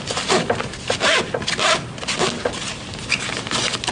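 Car seat harness straps being pulled out through the fabric seat pad, with several short, irregular rustling swishes of webbing and fabric.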